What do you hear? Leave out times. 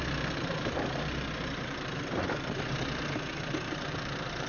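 Nissan Navara 4x4 ute's engine running at low revs as it crawls over creek-bed rocks, with occasional knocks of tyres and suspension on stone.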